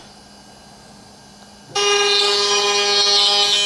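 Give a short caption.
CNC boring machine spindle turning an end mill at about 6000 rpm, plunging into hardwood to cut slots for piano moulding.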